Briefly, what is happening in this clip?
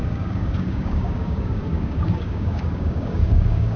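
Wind rumbling on the microphone over open-air harbour ambience.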